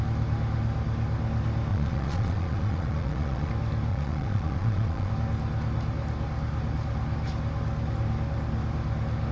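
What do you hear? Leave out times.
A steady, unchanging low mechanical hum with a faint hiss, such as a fan or appliance running in the room.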